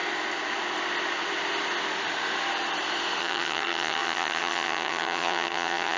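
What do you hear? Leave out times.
Bobcat S250 skid steer's Kubota V3300 four-cylinder turbo diesel engine running.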